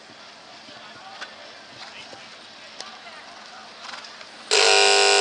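Arena buzzer sounding one loud, steady, harsh tone, starting suddenly about four and a half seconds in. Before it, faint crowd voices.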